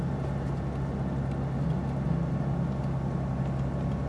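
Car engine and road noise heard inside the cabin while driving on a snow-covered road: a steady low hum over a constant rushing noise.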